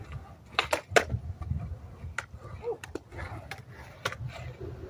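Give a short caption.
Tony Hawk 31-inch popsicle skateboard rolling on concrete, heard faintly as a low rumble, with sharp clacks of the board.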